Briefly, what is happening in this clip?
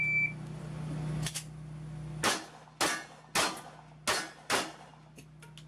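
Rapid strings of gunshots from a cowboy action stage, a handgun and a pump shotgun fired in turn at steel targets that ring after the hits, with a quieter pause while the shooter changes guns.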